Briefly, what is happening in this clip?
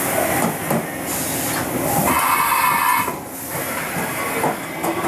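Steady machine-shop machinery noise, a mechanical hum with hiss.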